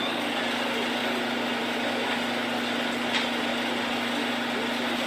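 Steady hum of a building's air-handling system, with one constant tone. A single faint tick comes about three and a half seconds in.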